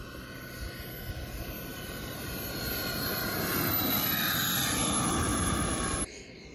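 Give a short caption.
Radio-controlled model airplane's motor and propeller coming in to land, growing louder as it passes close.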